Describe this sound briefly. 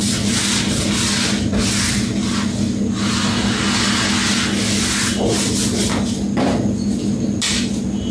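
A whiteboard being wiped clean with an eraser in repeated rubbing strokes.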